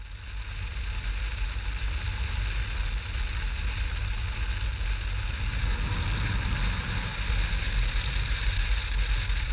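Motorcycle riding at road speed, heard from a helmet-mounted camera: steady wind rush over the microphone with the engine's low rumble underneath.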